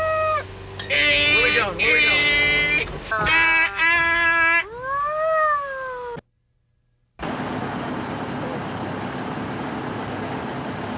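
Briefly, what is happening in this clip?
Fire engine siren wailing up and down.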